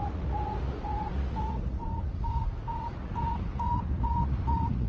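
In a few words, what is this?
variometer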